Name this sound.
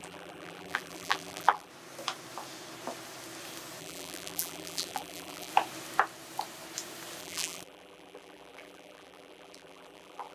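cooking utensils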